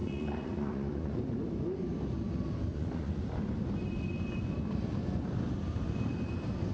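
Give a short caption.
A long procession of motorcycles, mostly cruisers and touring bikes, riding past in a steady stream, their engines making a continuous low rumble with occasional revs rising and falling.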